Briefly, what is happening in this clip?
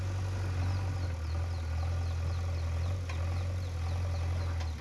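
Diesel engine of a JCB backhoe loader running steadily under load as its front bucket pushes and levels soil, the note dipping briefly a few times.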